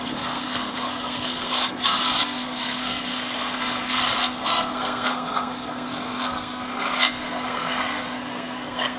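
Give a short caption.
Hot air rework station blowing steadily with a low hum and air hiss, while an adhesive snap-dome sheet is peeled off a remote control's circuit board, crinkling and crackling in several irregular spells as the heat-softened glue lets go.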